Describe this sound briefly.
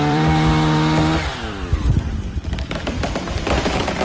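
Chainsaw running at full throttle as it cuts through a tree trunk.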